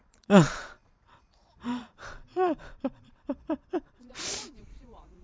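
Women's voices from the show: a loud breathy exclamation with a falling pitch about half a second in, then quick talk with short clipped syllables, and a second loud breathy gasp about two-thirds of the way through.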